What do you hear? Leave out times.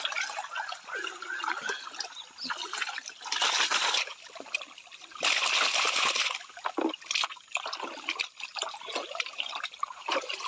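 Water sloshing and splashing in a plastic gold pan as it is swirled and dipped in a shallow stream to wash away sediment during gold panning. There are several louder rushes of water along the way.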